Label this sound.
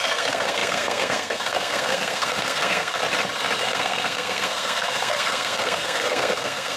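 hand mixer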